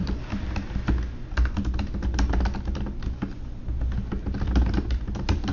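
Typing on a computer keyboard: a quick, uneven run of faint key clicks.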